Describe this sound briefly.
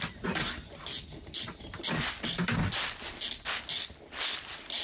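A ratchet wrench and other metal hand tools clicking and clanking in quick, irregular strokes.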